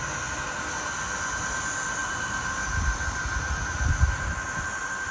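Mammotion Luba 2 robot lawn mower's electric motors giving a faint, steady high whine as the mower turns in place on the grass. A few low rumbles come in around the middle.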